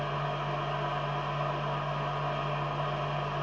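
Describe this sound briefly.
CO2 laser cutter running while it cuts plywood: a steady machine hum with a low drone, unchanging throughout.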